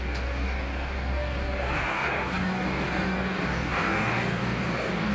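Caterpillar M318D wheeled excavator's diesel engine running under load as the hydraulics work the arm, its pitch rising and sagging, with a brief hiss twice, about 2 and 4 seconds in.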